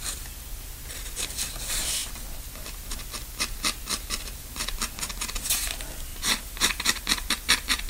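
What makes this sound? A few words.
pen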